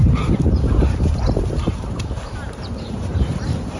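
Dogs' paws scuffling and pattering on dry leaves and dead grass as two dogs play-wrestle and chase, loudest in the first second and a half, over a low rumble.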